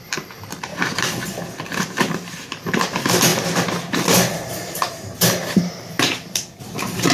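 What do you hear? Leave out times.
Scissors snipping through the top of a plastic-foil pet-food bag in a run of irregular sharp cuts, with the packaging crinkling.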